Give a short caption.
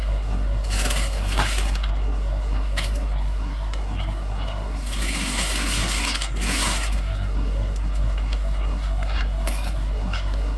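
Industrial flatbed sewing machine top-stitching a faux-leather strap in short runs over the steady hum of its motor.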